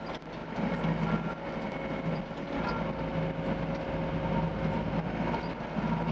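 Doosan DX55 mini excavator's diesel engine running steadily while the machine digs, a constant low hum with higher steady tones above it.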